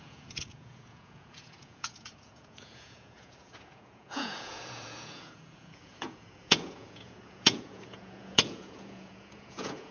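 Pieces of scrap metal clinking and knocking as they are handled, a handful of separate sharp clanks, with a longer rustling scrape about four and a half seconds in.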